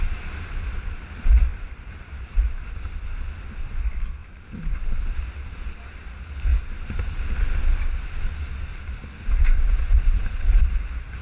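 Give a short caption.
Wind buffeting the microphone of a camera on an all-mountain bike during a fast downhill run, a low rumble that surges and dips with speed, over the hiss of tyres on dirt and gravel and a few knocks from bumps in the trail.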